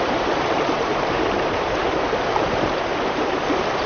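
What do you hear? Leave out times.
River water running over a shallow, rippling stretch: a steady rushing.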